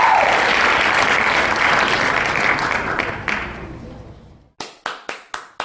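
Crowd applause that fades away over about five seconds, followed by a steady run of sharp ticks, about four a second.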